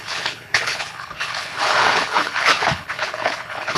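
Paper plates of leftover chili dogs and fries being handled and shifted, with food scraped from plate to plate: a string of light knocks and rustles, and a longer scraping rustle about two seconds in.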